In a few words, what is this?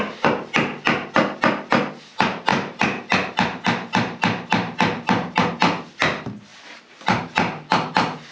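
saw and hammer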